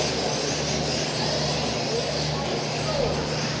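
A pack of 1/10-scale electric touring cars with modified brushless motors racing on carpet. Their high-pitched motor whines rise and fall over and over as they accelerate and pass, over a steady low hum.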